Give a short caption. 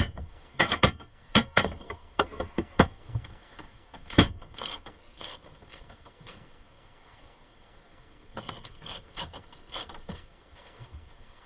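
Cordless drill driving screws into a wooden plank wall.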